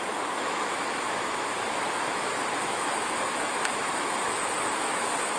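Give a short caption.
Steady rush of river water flowing over rocks, with a thin, high steady tone above it and a couple of faint clicks.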